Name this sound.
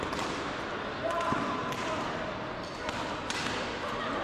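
badminton racket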